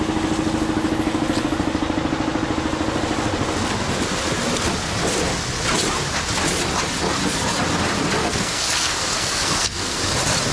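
Pressure washer at work on a jeep: the pump's steady, pulsing hum stops about four seconds in, leaving the hiss and spatter of water on the body.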